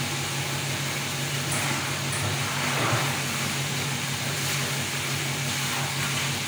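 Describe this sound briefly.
Steady low machine hum with fan-like noise, over occasional light clinks and scrapes of a spoon on a tray as filling is spread on flatbread and the wraps are rolled.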